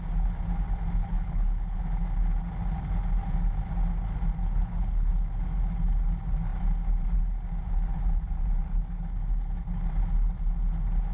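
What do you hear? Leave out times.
Toyota FJ Cruiser driving steadily along a snow-covered road, heard from a camera mounted outside on its body. A loud, steady low rumble of the drive and wind on the microphone, with a steady mid-pitched hum above it.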